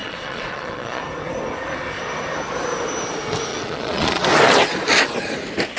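Electric RC cars' motors whining as they drive over concrete. Loud rushing swells come about four and five seconds in as the cars pass close by.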